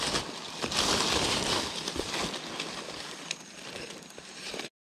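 Close crackly rustling against the microphone, with small scattered clicks, as a woven plastic sack and a jacket rub near it; it cuts off abruptly near the end.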